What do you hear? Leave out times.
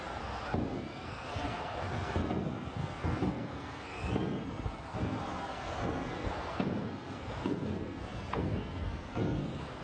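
Several 1/10-scale electric RC off-road buggies, among them a Team Associated B5M, racing on an indoor track: a steady, dense noise of motors and tyres, with short rising whines now and then as the cars accelerate.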